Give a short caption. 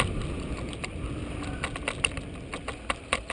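Mountain bike descending a downhill trail, heard from a GoPro on the bike or rider: wind rumbling on the microphone, tyres rolling over grass and gravel, and the bike's chain and frame rattling and knocking over bumps.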